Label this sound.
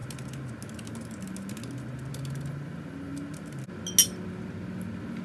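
packaging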